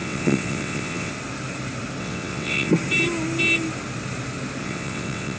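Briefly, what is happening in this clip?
A video's soundtrack playing through a TV speaker and picked up by a phone.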